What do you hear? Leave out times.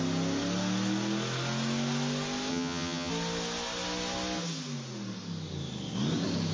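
Twin-turbo, resleeved 427 LS V8 of a C5 Corvette at full throttle on a chassis dyno, run at up to 23 psi of boost.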